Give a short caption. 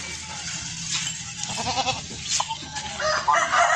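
A rooster crowing.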